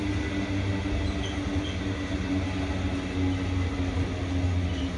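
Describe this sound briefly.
Cattle train's livestock wagons rolling steadily past: a continuous rumble of wheels on rail with a steady squeal from the wheels.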